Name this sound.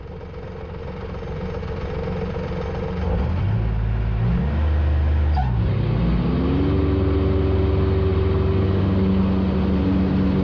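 diesel engine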